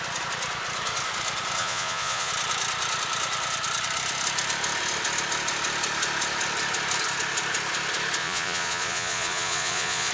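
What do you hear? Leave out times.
Bucher M300 two-wheeled tractor's Rotax two-stroke engine starting.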